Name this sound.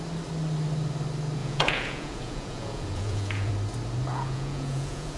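billiard balls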